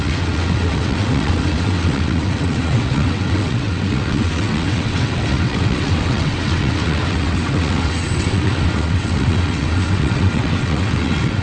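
Freight train of open-top coal cars rolling past close by: a loud, steady noise of steel wheels on rail that holds without a break.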